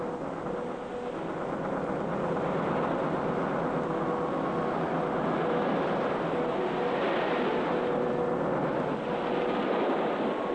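Motorboat engine running steadily under a rush of water past the hull, growing louder in the second half with a surge near the end.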